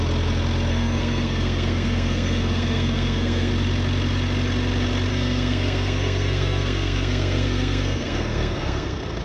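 Diesel engine of a mobile crane running steadily at close range, with a deep, even note. About eight seconds in, the even note breaks up into a rougher, irregular sound.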